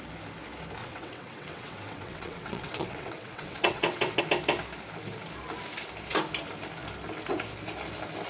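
Metal spoon clinking against a stainless steel pan: a quick run of about six clinks about three seconds in, then a few single clinks, over a low steady hum.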